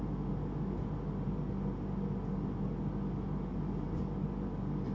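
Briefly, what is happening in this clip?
A steady low mechanical hum.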